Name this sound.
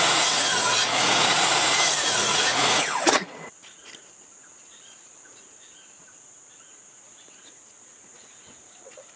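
miter saw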